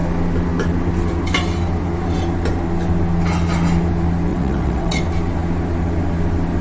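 A metal spoon stirring in an open stainless steel pressure cooker, scraping and clinking against the pot several times, over a steady low hum.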